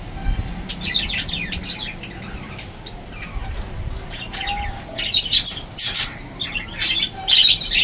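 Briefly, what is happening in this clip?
Birds chirping and squawking in short, scratchy, high calls that come in clusters again and again.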